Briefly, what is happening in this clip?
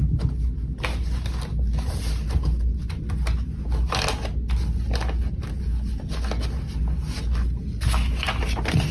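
Paper banknotes being handled and counted by hand: irregular rustling, crinkling and flicking of bills.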